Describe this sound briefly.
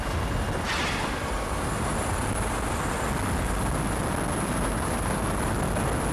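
Helicopter hovering.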